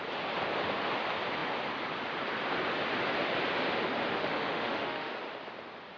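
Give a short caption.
Ocean waves breaking and washing up a rocky beach.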